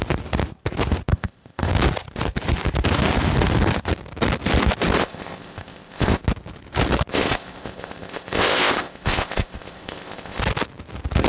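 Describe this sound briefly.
Loud, irregular crackling and popping noise like heavy static, cutting out to silence for brief moments a few times.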